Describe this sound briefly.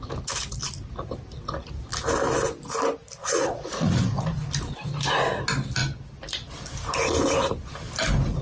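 A person slurping thukpa noodles and broth close to the microphone, with chewing and mouth smacking in between. Several loud slurps stand out.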